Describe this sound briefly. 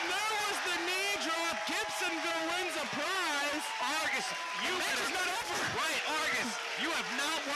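A small live wrestling crowd shouting and cheering, with many voices yelling over one another.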